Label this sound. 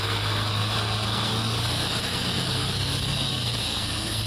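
firework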